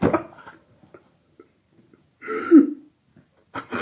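A person coughing and clearing their throat in three short separate bursts, the loudest about two and a half seconds in.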